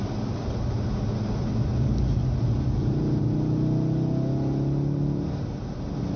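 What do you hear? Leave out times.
2014 VW Golf VII R's turbocharged 2.0-litre four-cylinder heard from inside the cabin, its pitch rising and falling as it revs up and eases off through corners, over steady road noise.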